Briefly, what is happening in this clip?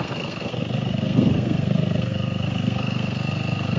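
Kymco MXU 300 quad's single-cylinder engine idling steadily.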